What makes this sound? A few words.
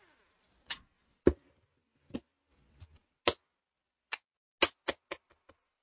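electric screwdriver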